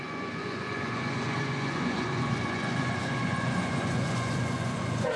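Florida East Coast GE ES44C4 diesel locomotives approaching with the lead unit's air horn sounding one long, steady chord over a growing engine rumble and wheel noise. Near the end the lead locomotive draws level and the horn drops to a lower, louder chord.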